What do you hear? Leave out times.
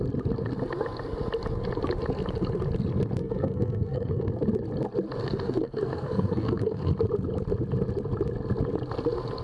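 Underwater ambience picked up by a camera filming below the sea surface: a steady low rush with scattered faint clicks.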